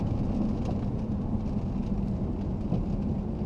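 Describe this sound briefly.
Alfa Romeo 159 2.4 JTDm's five-cylinder turbodiesel running steadily under way, a low engine drone over tyre and road rumble.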